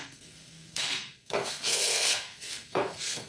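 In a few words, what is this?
hand plane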